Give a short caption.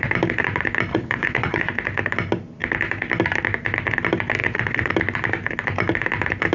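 Typing on a custom mechanical keyboard: lubed and filmed Gazzew Boba U4T tactile switches on a polycarbonate plate in a foam-filled aluminium case, with SA-profile keycaps, giving a rapid run of creamy keystrokes.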